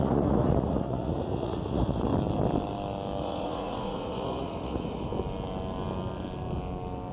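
Two-cylinder petrol engine of a radio-controlled P-51 Mustang scale model droning overhead, its pitch sinking slowly as it fades away.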